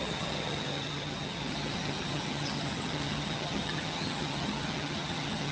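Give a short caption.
Steady rushing of water, with an insect's continuous high-pitched trill over it.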